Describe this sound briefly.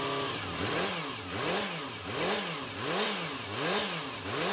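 Kawasaki ZXR250's 250 cc inline-four engine running on its stand and being revved.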